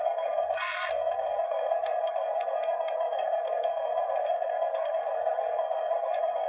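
Remote-control toy excavator giving a steady high electric whine, with two short, louder whirring bursts at the start and about half a second in as its boom and bucket are driven down.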